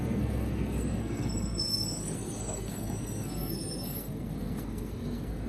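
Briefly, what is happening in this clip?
A MAN city bus pulling in and stopping at the stop, its engine rumbling low and steady.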